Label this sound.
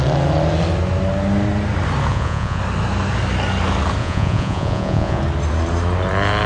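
car engine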